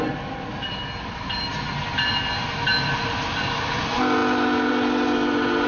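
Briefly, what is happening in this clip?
Freight locomotive's air horn sounding over the rumble of the passing CSX intermodal train.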